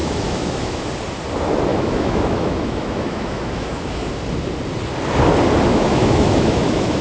大鳥村, Dawu Township - Sound of the waves
In the beach, Sound of the waves, The weather is very hot
Zoom H2n MS +XY